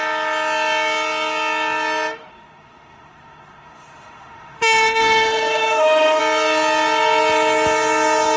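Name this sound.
train horn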